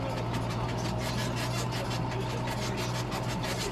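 John Deere tractor engine running steadily, heard from inside the cab as a low, even hum, with a fast, uneven rattling over it.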